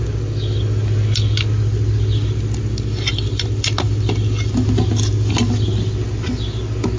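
Heavy-duty ratcheting PVC pipe cutter cutting through corrugated plastic pond hose, giving sharp clicks in small clusters about one and a half, three and a half and five and a half seconds in. A steady low hum runs underneath.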